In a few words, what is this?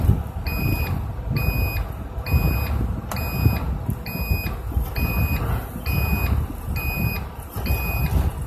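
reversing alarm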